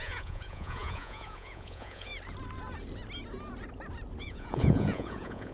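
A flock of gulls calling over and over as they crowd in to feed on thrown fish scraps. About four and a half seconds in, a loud splash as a gull plunges into the water.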